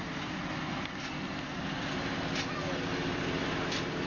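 SM42 diesel locomotive running steadily as it pulls a train past at close range, growing louder from about a second in. A few sharp clicks sound over the engine.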